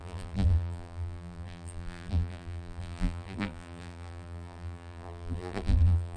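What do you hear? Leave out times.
Food-handling sounds: green stalks laid into a hollowed banana trunk and a whole roasted fish lifted off a metal tray and set into the trunk. Irregular taps and clicks with a few soft thuds.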